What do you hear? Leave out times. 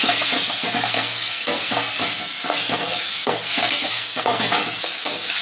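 Onion, tomato and freshly ground biryani masala sizzling in a metal kadai while a metal ladle stirs it, with frequent quick scrapes and clinks against the pan.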